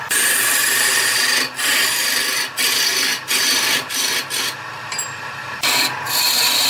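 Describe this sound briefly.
A turning gouge cutting a spinning wooden spindle on a wood lathe: a continuous rough scraping hiss that breaks off briefly many times as the tool lifts from the wood.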